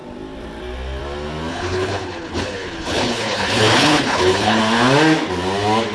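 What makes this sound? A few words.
motorcycle engine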